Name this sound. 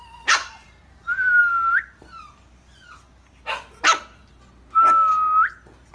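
whistling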